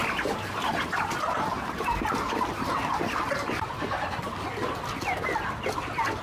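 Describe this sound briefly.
A flock of six-week-old Ross 308 broiler chickens clucking steadily, with many short calls overlapping throughout and frequent light clicks among them.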